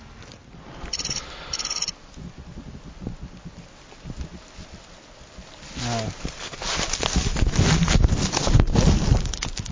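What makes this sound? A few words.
campfire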